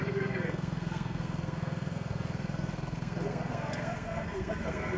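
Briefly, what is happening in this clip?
A vehicle engine runs steadily as a low drone.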